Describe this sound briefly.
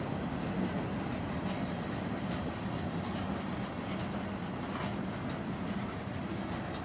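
Freight train of tank cars and covered hoppers rolling past, a steady rumble of steel wheels on rail with irregular clicks and clacks as the wheels cross rail joints.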